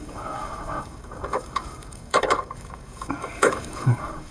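Two sharp metallic clicks about a second and a half apart, the second louder, from a hand wrench on a rocker-guard bolt as its tightness is checked, followed by a soft low knock.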